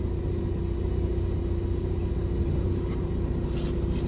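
Peterbilt 389 semi truck's diesel engine idling steadily, heard from inside the cab.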